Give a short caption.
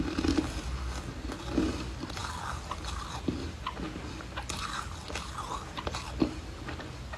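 Close-miked biting and chewing of a block of foam ice: crisp crunches come in irregular clusters.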